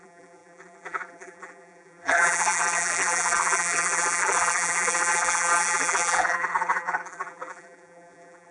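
Breville 800CPXL citrus press motor starting suddenly as the lever arm is pressed down and spinning the reamer cone steadily for about four seconds, then dropping away unevenly as the pressure comes off. Light clicks about half a second in.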